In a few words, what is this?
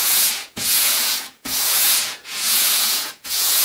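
sanding sponge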